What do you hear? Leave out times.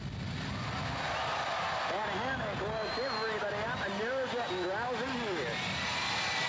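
Jet dragster engines running with afterburners lit.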